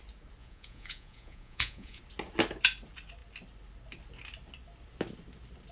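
A handful of light clicks and taps as a small diecast toy car is taken apart by hand, its metal body, metal bottom plate and plastic parts knocking together, the loudest between one and a half and two and a half seconds in.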